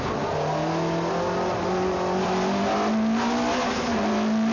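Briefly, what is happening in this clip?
Slalom racing car's engine heard from inside the cabin, revving up and dropping back again and again as it accelerates and lifts through a timed run. Its pitch rises and falls in repeated swings.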